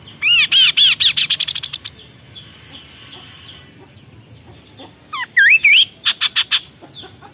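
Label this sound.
babbler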